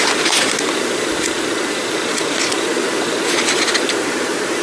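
Pages of a paperback art book being turned by hand: faint paper rustles and a few light ticks scattered through, over a steady low room hiss.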